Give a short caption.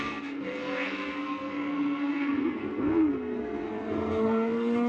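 Historic Formula 1 race cars' engines at full racing revs, with more than one car heard at once. Each engine's pitch climbs steadily and drops back at every upshift as the cars accelerate through the gears, again and again.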